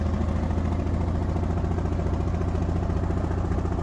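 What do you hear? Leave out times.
1959 Kenworth truck's engine pulling under load as the truck drives through snow.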